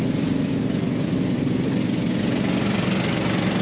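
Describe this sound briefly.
A small wooden boat's engine running steadily under way, with water rushing and splashing along the hull.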